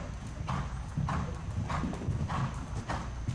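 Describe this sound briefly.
Horse trotting on the soft sand footing of an indoor riding arena.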